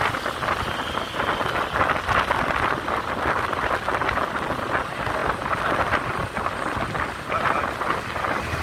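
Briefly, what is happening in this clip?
Wind rushing over the microphone of a moving motorbike, mixed with the steady running of the small motorbikes and scooters riding alongside.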